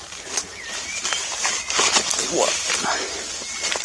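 Footsteps rustling through dense undergrowth and uprooted knotweed, with irregular sharp crackles of stems and twigs breaking underfoot. A short exclamation comes about halfway through.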